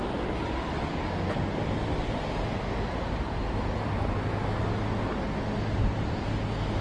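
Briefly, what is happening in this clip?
Steady road traffic noise.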